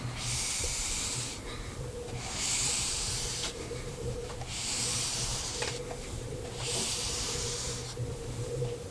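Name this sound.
whiteboard eraser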